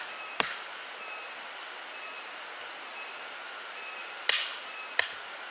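A hand tool striking wood in a steady rhythm of about two blows a second: three blows, a pause of a few seconds, then three more near the end. A steady high-pitched hum runs underneath.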